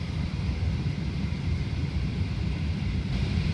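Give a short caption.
Steady low rumble with a faint air hiss inside the cabin of a Boeing 737-800 airliner standing on the ground.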